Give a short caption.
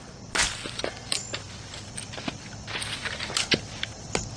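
Hatchet chopping branches into firewood on the ground: sharp, irregularly spaced strikes, four of them loud cracks, with lighter taps between.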